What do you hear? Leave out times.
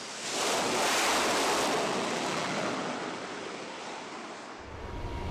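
Aircraft-carrier machinery and jet noise: a steady mechanical hum.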